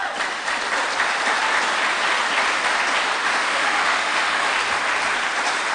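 Audience applauding, a steady wash of clapping that eases off slightly near the end.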